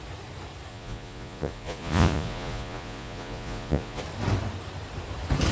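Cordless drill/driver run in short bursts, driving the screws of a wall-mount bracket into the back of a TV, once about one and a half seconds in and again near the end, with a few sharp metal clicks in between over a steady background hiss.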